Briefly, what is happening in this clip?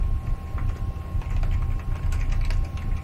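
Typing on a computer keyboard: irregular keystroke clicks over a steady low hum and two faint steady tones.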